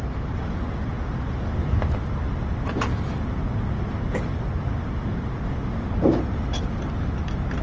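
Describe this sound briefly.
Small metal parts clicking and clinking as lever linkage pieces are handled and fitted onto a forklift's hydraulic control valve, with a few louder knocks, over a steady low background rumble.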